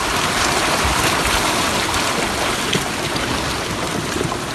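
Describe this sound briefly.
Flash-flood debris flow of muddy water and sediment carrying logs and branches, a steady rushing and gurgling. A few sharp clicks come through it.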